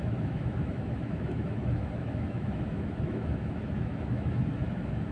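Steady low rumble of a moving road vehicle heard from inside the cabin: engine and road noise while travelling at speed.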